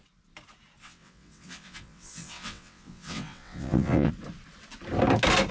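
Small clicks and crackles at an open wood cooking fire, then two louder scraping, knocking handling sounds about four and five and a half seconds in, the second the loudest, as a domed iron bread griddle is lifted and tilted off the hearth and firewood is pushed in.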